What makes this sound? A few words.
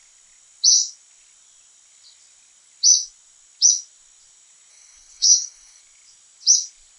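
bird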